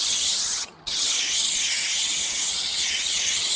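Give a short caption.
Aerosol spray paint can spraying onto a freight tank wagon.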